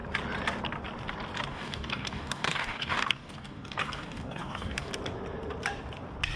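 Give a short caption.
Dry dead wood and bark crackling and snapping in quick, irregular cracks, with short rustling bursts, as a climber shifts about among the dead limbs of a maple.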